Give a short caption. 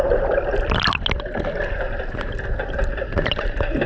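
Seawater heard through a waterproof action camera held just under the surface: muffled gurgling and sloshing with a steady hum underneath, broken by a few sharp knocks.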